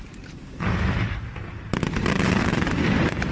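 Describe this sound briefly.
Fireworks display.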